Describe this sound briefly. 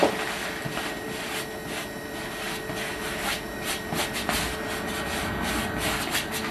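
Bristle paintbrush rubbing paint onto canvas: a faint, continuous scratchy brushing made of many quick strokes.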